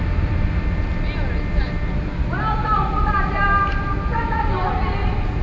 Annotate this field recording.
Distant voices of protest, Sports center rear ventilation equipment noise, Traffic Noise, The pedestrian, Sony PCM D50 + Soundman OKM II